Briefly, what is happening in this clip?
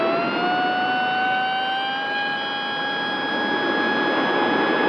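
Esky Eagle RC plane's electric motor and propeller heard from on board.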